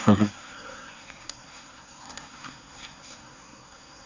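A man's words end about half a second in. Then it is quiet, with a few faint scattered clicks from hands working a fishing hook and line in a wooden canoe.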